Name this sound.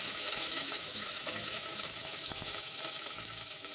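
frying food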